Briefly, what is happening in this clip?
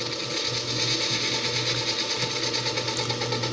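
Hobart N50 commercial stand mixer running on its lowest speed, beating eggs into a creamed batter.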